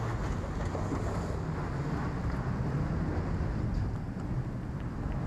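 Toyota Hilux ute engine under heavy load as it climbs a steep rock-and-dirt hill on momentum, with its tyres spinning and spraying dirt and stones. The wheelspin comes from the open, unlocked rear diff, which needs plenty of momentum to get the truck up.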